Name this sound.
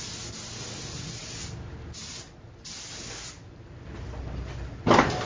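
spray gun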